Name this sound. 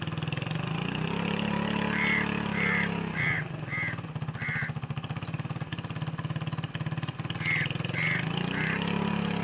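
parakeet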